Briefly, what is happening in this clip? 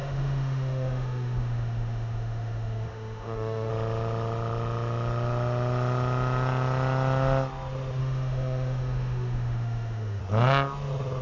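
Alfa Romeo 147 Twin Spark four-cylinder engine heard through an aftermarket FORCE-G exhaust, pulling through the gears with the revs rising and falling again and again.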